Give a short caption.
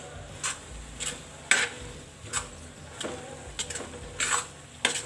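Metal spatula stirring and scraping thick pav bhaji on a hot tawa.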